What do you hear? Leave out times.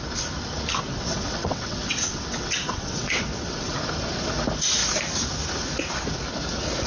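Close-miked eating sounds: steamed momo dumplings being bitten and chewed, with soft wet mouth smacks and small clicks at irregular intervals.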